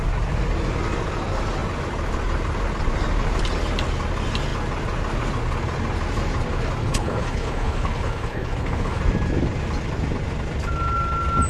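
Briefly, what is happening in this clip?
Mitsubishi Fuso truck's diesel engine running at low speed, heard from inside the cab as a steady low drone while the truck rolls along.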